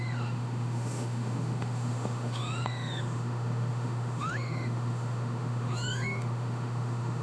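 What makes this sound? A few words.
kitten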